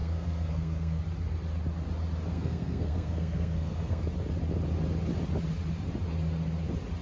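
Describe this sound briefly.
Boat's engine running steadily while under way, a constant low hum, with wind noise on the microphone.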